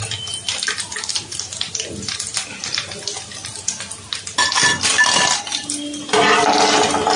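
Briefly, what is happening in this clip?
Bread rolls deep-frying in hot oil, sizzling and crackling, with a wire skimmer clinking in the pan. After a near-quiet stretch, crunchy bites into a fried roll and chewing.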